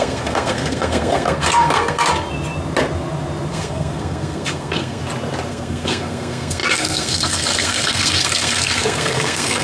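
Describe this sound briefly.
Liquid running or pouring in two spells.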